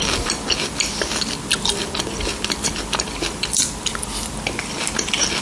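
Close-miked eating sounds: chewing and many short, wet mouth clicks as pickled ginger is eaten from chopsticks, with one sharper click about three and a half seconds in.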